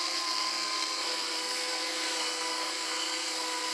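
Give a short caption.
Dual-action (DA) sander trimming the edge of a model jet fuselage.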